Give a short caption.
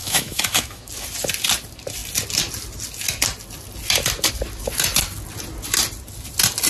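Fresh mallow leaves being chopped: faint, irregular crisp cuts with leafy rustling.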